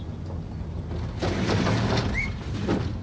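Outdoor garden ambience: a low steady rumble with faint rustling, and a single short bird chirp about two seconds in.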